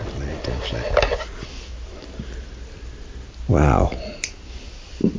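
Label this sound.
voice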